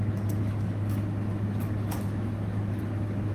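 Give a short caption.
Scattered light metallic clicks and clinks as the nanomixer's stainless steel cell and clamp are handled, over a steady low machine hum.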